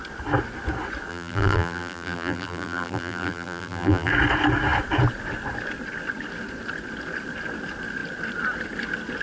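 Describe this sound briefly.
Pedal boat's chain-and-sprocket drive turning the prop shaft, a steady whir over the wash of water.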